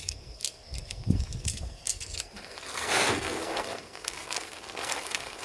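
Truck-bed tent fabric rustling and crinkling as it is folded and packed away. There are scattered sharp clicks and a few low thumps in the first couple of seconds, then a louder swish of fabric about three seconds in.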